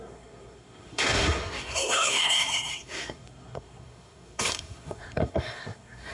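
A sudden rush of noise about a second in, then a wavering, warbling tone lasting about a second. After that come a few sharp knocks and clicks as the phone is picked up and handled.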